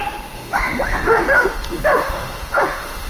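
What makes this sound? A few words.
dog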